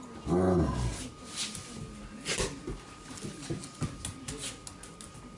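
Dogs playing tug-of-war over a towel: one loud, pitched growling vocalization about half a second in, then quieter growls and scuffling, with a sharp click a little before the middle.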